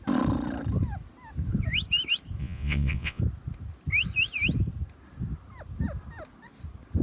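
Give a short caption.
Australian Shepherd puppy giving short, high squeaky whimpers in little groups of two or three, several times. Low scuffing footsteps on grass and dry leaves sound between them.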